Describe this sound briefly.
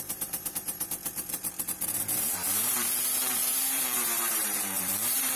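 Tuned Romet Komar moped's 50cc two-stroke engine with an expansion-chamber exhaust.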